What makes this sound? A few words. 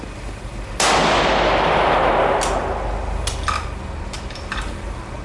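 rifle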